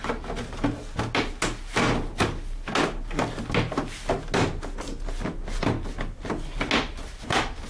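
Irregular clicks and knocks of a plastic scooter body panel being handled and pushed into place, with a few louder knocks along the way.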